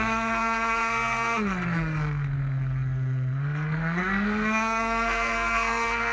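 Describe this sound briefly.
A 50cc two-stroke racing scooter engine at high revs on track, heard from onboard.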